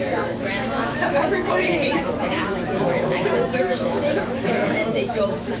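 Many people talking at once: overlapping conversational chatter, with a steady low hum underneath.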